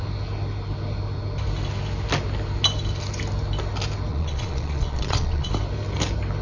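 A spoon stirring soup in a nonstick frying pan, then a few light clicks and soft wet sounds as toppings are tipped in from a dish, over a steady low hum.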